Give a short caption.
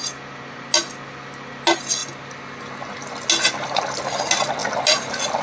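Steel ladle clinking and scraping against a stainless steel pot while stirring chicken in its cooking liquid.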